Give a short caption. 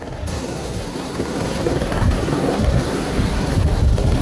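Outdoor background noise.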